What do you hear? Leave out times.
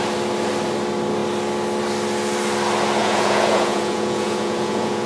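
Pressure washer running steadily, with a constant motor hum under the hiss of its jet rinsing snow foam off a car's paintwork. The hiss swells for a moment a few times as the spray strikes the panels and wheel.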